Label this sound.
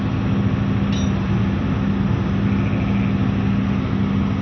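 diesel engine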